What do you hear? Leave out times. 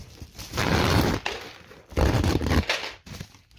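Tissue paper rustling and crinkling in several bursts as it is pulled off a bag and its metal chain strap.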